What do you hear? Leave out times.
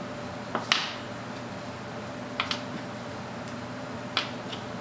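Irregular metallic clinks and taps, about a dozen, as tools and small overdrive parts are handled and set down on the workbench.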